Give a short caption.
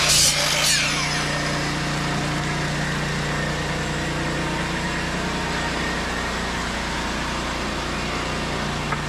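1953 Detroit Diesel 3-71 two-stroke three-cylinder power unit running steadily, driving the sawmill.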